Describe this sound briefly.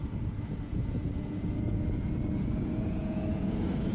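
Boeing 747-400F freighter's four jet engines spooling up for takeoff. A steady whine first.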